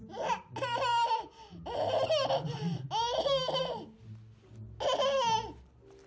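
A one-year-old girl laughing hard in four high-pitched bursts, each about a second long; the laughter stops about a second before the end.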